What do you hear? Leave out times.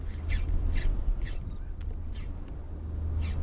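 Wind rumbling on the microphone, with scattered light clicks and knocks.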